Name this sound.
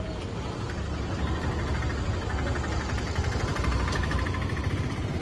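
engine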